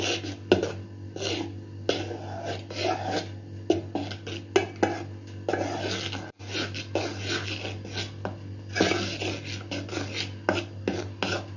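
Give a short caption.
A metal spoon stirring and scraping thick cake batter in a metal bowl, with frequent irregular clinks and scrapes against the bowl. A steady low hum runs underneath.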